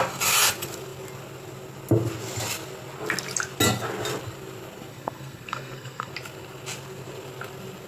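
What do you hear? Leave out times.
Tea decoction and beetroot juice boiling in a steel pot, with faint bubbling and a handful of sharp metallic clinks and knocks.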